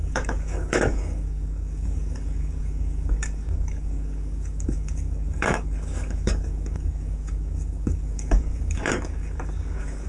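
A scalpel blade scraping screen-printed numbers off a panel meter's painted metal scale plate: a handful of short, separate scrapes and clicks a second or more apart, over a low steady hum.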